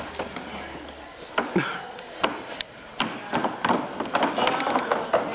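Irregular knocks and clatter of feet landing on stacked chairs as someone jumps up and climbs the stack.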